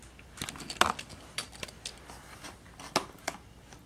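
Scattered sharp clicks and clatters of small toy cars and plastic track pieces being handled, the loudest about a second in and a few more later.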